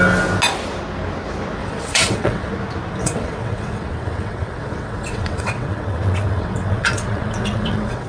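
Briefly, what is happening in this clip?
Stainless steel pot lid and metal tongs clanking and clinking against the pot as boiled corn cobs are lifted out, with a few sharp knocks.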